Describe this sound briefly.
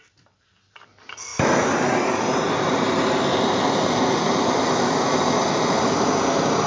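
Stainless steel wire brush scrubbing aluminum coil tubing in quick, rhythmic strokes.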